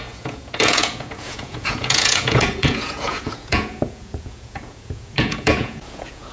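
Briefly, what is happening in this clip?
Ratcheting torque wrench tightening a spark plug into the cylinder head of a Briggs and Stratton 163 cc OHV small engine: short bursts of ratchet clicking and a few sharp single clicks.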